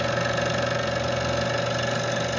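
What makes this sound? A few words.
scroll saw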